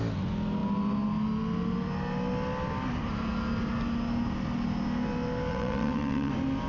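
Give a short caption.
Yamaha FZ6's inline-four engine running at high revs under way, heard from the rider's seat over steady wind noise.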